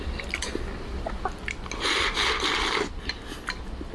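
Close-miked eating: chopsticks clicking against a glass bowl while sauce-soaked rice is shovelled into the mouth, with a louder, noisier stretch of eating about two seconds in that lasts about a second.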